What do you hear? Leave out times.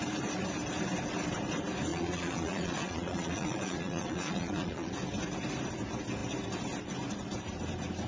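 Machinery running steadily with a hiss and a constant high whine.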